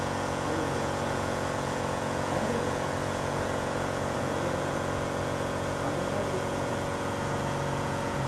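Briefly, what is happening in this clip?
A steady mechanical drone, like an engine or motor running without change, with faint voices in the background.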